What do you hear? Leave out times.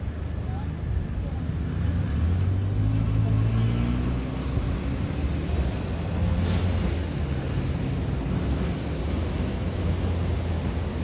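R160B subway train running on an elevated track.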